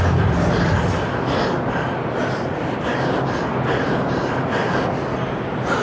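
Hard, fast panting of a man sprinting on an air bike, over the steady whoosh of the bike's fan.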